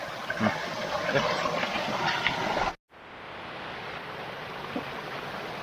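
Forest stream running over rocks, a steady rush of water, with a few soft knocks in the first half. The sound cuts out completely for a moment about halfway through and the water noise fades back in.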